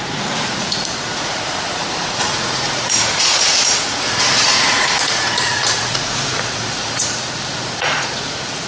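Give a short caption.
Light clinks and taps of laboratory glassware: a glass pipette knocking against a glass test tube and a reagent bottle while acid is dispensed, about a dozen separate ticks spread unevenly.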